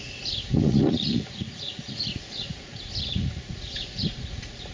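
Small birds chirping over and over, short high chirps two or three times a second. Underneath, low rumbling noise on the microphone, loudest about a second in.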